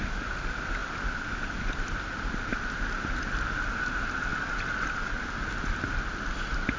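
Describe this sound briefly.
Steady rush of flowing river water close to the microphone, over a low rumble, with a few faint clicks.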